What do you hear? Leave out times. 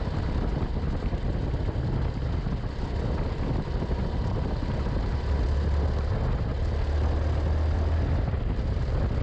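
Honda Bros trail motorcycle riding along a dirt road: its single-cylinder four-stroke engine runs under a heavy, steady low rumble of ride noise and tyre on dirt.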